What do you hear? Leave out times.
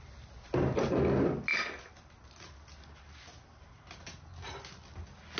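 A knife tapping on a cutting board as green olives are sliced, in scattered single taps.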